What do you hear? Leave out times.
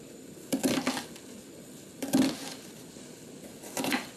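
Chef's knife slicing a white onion into thin strips on a wooden cutting board: each cut is a crisp crunch through the onion ending in a knock on the board.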